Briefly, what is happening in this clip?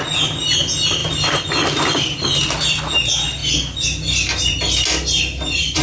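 Small birds chirping continuously in the background, with occasional light clicks and knocks as the white metal rack parts are handled.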